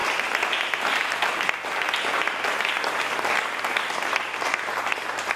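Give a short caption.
Church congregation applauding, a dense, continuous patter of many hands clapping.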